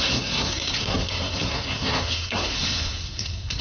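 Serrated bread knife sawing through the hard, floured crust of a round country loaf (miche). The crust breaks into many small crackles and snaps as the blade bursts little pieces of it, with a sharper crack about two and a half seconds in, thinning out near the end.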